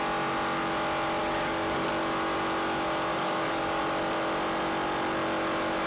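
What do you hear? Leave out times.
Stock car V8 engine at high revs, heard loud from inside the cockpit at speed.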